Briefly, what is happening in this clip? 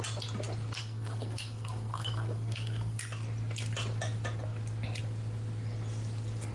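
Close-miked eating: a person biting and chewing spicy gluten-strip skewers and other spicy food, with many short, sharp mouth clicks and crunches.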